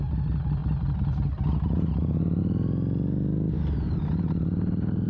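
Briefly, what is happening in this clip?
Harley-Davidson Street 500's liquid-cooled V-twin engine running under way through the gears.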